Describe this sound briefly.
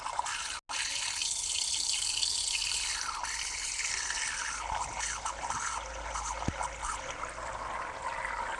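Water swirling in a lit tornado-vortex toy.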